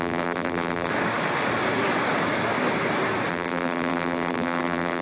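Diesel railcars idling at a station platform: a steady engine drone.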